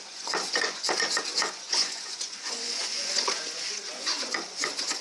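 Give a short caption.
Knives chopping mustard greens on a wooden board laid over a large metal pot: quick, irregular knife strikes from two people chopping at once, over a steady hiss.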